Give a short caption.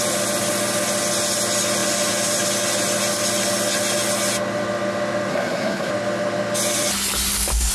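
Sandblasting gun hissing inside a blast cabinet over a steady machine hum.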